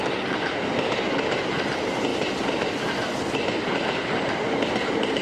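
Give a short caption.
Six-car Kintetsu electric multiple-unit train (1400 series and 2430 series) running through a station without stopping, passing close by at speed: a loud, steady rumble of wheels on the rails.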